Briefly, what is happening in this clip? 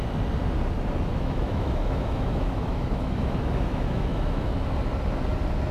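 Yamaha YZF-R3 parallel-twin engine under way, heard from on the bike through heavy wind rush on the microphone.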